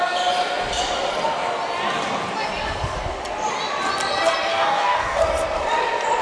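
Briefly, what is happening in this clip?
A basketball bouncing on a hardwood gym floor in irregular deep thuds as players dribble up the court, with spectators' voices echoing in the gym.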